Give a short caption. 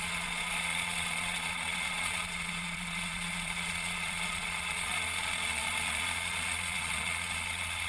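A BMW F800GS's parallel-twin engine running at a steady highway cruise, its note holding nearly constant, under heavy wind and road rush.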